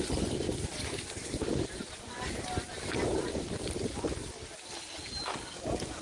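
Indistinct voices of people talking in the background, with wind rumbling on the microphone.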